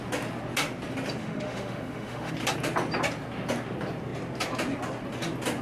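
Chess tournament hall: irregular sharp clicks and knocks of wooden chess pieces and clock buttons at the boards, over a steady low hum and a faint murmur of voices.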